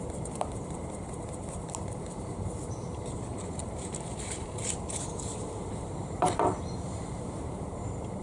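A few light clicks and a sharp double knock about two-thirds of the way through, over a faint steady background.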